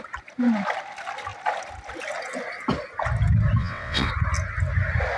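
Water lapping and trickling at the side of a small outrigger boat, with a few sharp clicks and a low rumble from about three seconds in.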